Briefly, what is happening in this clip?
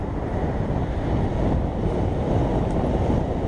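Heavy wind buffeting the microphone while riding: a dense, steady low rumble that does not let up.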